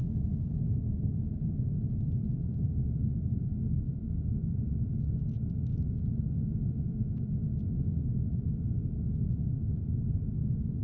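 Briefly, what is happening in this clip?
Steady low rumble of a jet airliner's engines and airflow heard inside the passenger cabin during the climb after takeoff, with a faint steady whine above it.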